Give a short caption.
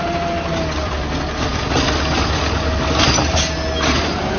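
Peterbilt 320 garbage truck with a McNeilus ZR side-loader body pulling away.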